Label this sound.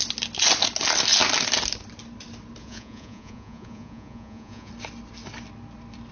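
card pack wrapper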